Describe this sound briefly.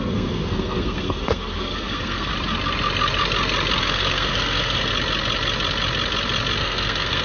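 Diesel engine of a 1998 International 4700 LP truck idling steadily.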